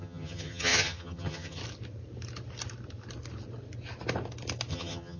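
Hardback picture book rustling and crinkling in several brief bursts as it is handled and turned around, the loudest about half a second in.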